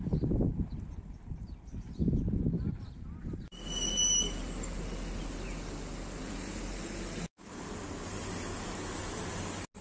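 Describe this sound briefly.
Wind buffeting the phone's microphone in uneven low rumbling gusts.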